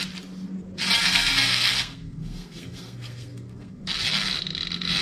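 Cordless DeWalt 20V driver with an 8 mm nut-driver bit running in three short bursts as it tightens a worm-gear hose clamp on an air-intake hose.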